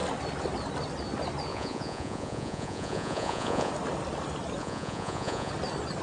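Steady rushing noise of wind and sea water with a low hum beneath it. A bird calls twice, each time a quick run of short, high, falling chirps.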